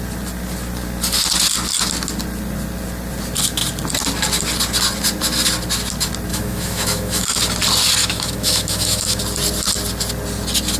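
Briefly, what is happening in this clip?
Small paintbrush scrubbing powdered chalk pastel onto a polymer clay piece and dabbing at the paper plate.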